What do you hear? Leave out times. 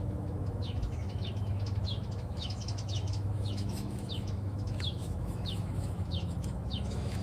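Repeated short scrapes and clicks of a knife shaving green cherry wood during spoon carving, with bird chirps over a steady low hum.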